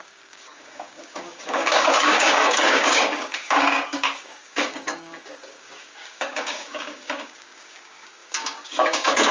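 Several short bursts of clatter and rustling, the loudest a few seconds in, then near the end a metal spatula scraping under a pancake in a steel frying pan.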